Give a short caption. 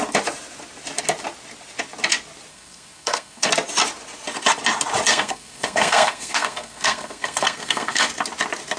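A screwdriver turns small metal screws out of the hard plastic underside of a Palitoy Pippa Range Rover toy, making irregular clicks and scrapes as the toy body is handled.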